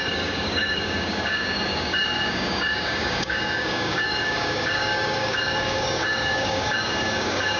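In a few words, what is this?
passenger train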